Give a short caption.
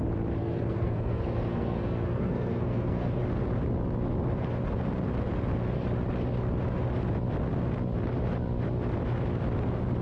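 KXD 612 Pro pit bike's four-stroke single-cylinder engine running under way.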